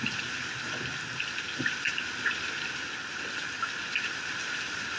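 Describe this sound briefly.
Heavy rain pouring off a roof edge and splashing on the ground: a steady hiss scattered with sharp drop hits.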